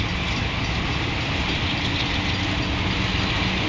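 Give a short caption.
Freight train led by Alco C430 and C424 diesel locomotives passing close by, with a steady heavy engine rumble.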